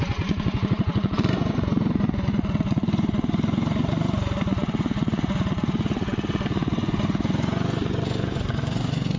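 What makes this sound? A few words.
go-kart engine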